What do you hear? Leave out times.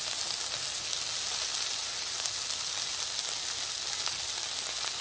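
Chickpeas and sliced red onion sizzling in oil in a frying pan.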